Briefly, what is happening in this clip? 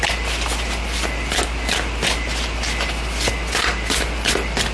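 A deck of tarot cards being shuffled by hand.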